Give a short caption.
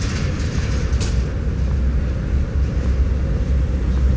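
Steady low rumble of a large vehicle running nearby.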